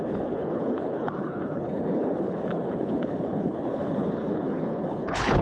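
Rushing, churning floodwater rapids running loud and steady close to the camera. About five seconds in comes a louder splash as a wave of water breaks over the camera.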